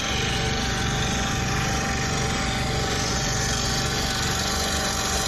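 Scroll saw running near top speed, its blade stroking rapidly up and down as it cuts through a thin wooden board, a steady even hum.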